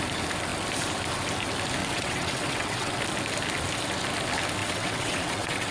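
Fish deep-frying in a wok of hot oil: a steady sizzle with dense crackling.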